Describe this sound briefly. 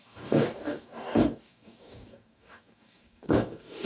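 Handling noise: a few sharp knocks and clicks with short rustles.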